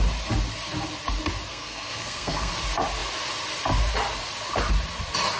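A long wooden rolling pin rolling a large sheet of hand-made noodle dough on a wooden worktop: a run of dull thumps, about two a second, with clicks and rubbing as the dough is pushed back and forth.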